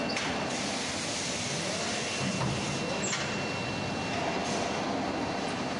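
Steady din of an automatic wheel-forging line running on the shop floor: a dense mechanical rumble with a thin, steady high whine that fades about three seconds in.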